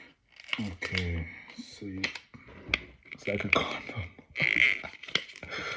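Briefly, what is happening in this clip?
A flavour-pod packet being handled, crinkled and torn open by hand: a run of crackling rustles and small tearing sounds.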